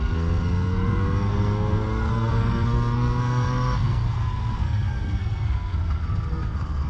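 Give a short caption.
Flat-track racing motorcycle engine heard from a camera mounted on the bike.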